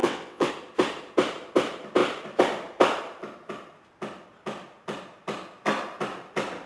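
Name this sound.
knocking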